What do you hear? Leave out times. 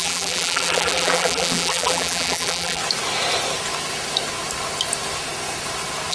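Small drips and light splashes of shallow river water around hands holding an Atlantic salmon in the current while it recovers.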